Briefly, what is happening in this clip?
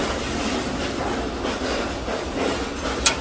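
Metal baking tins being slid and scraped across the floor of a small steel egg-bread oven with metal tongs.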